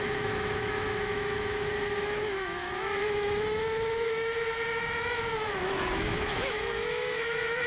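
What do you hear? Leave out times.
Brushless motors and 6-inch three-blade propellers of an RCExplorer Tri-Mini tricopter, heard from its onboard camera, whining steadily in flight.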